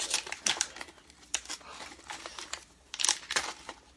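The foil seal of a Takis crisps canister being peeled open by hand, a crinkling, tearing crackle. It comes in bursts, thickest near the start and again about three seconds in.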